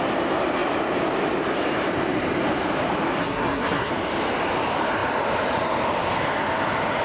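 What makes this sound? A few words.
jet engine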